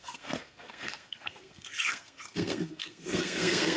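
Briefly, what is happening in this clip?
Freezer frost crunching in a dense, irregular run of crisp crunches and crackles, louder in a few bursts.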